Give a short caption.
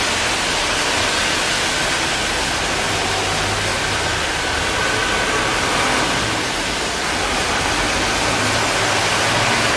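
Steady hiss of road traffic on wet streets, tyres swishing on the wet asphalt over a low engine hum from passing vans and cars, the hum swelling slightly a few times as vehicles go by.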